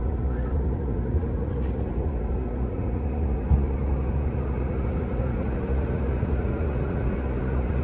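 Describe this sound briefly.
Interior of a 2016 NovaBus LFS CNG city bus, its Cummins 8.9-litre ISL-G six-cylinder natural-gas engine running steadily, with a faint whine that rises and falls in pitch.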